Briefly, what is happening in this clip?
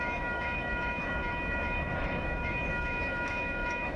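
Railroad grade-crossing warning bell ringing steadily over the rumble of a train on the tracks.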